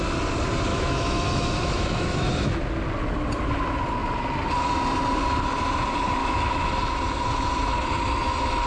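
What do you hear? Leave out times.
Sur Ron X electric dirt bike cruising on a gravel trail at about 20 mph. The motor and drivetrain give a steady whine that rises and falls slightly as the speed changes, over loud wind and tyre noise.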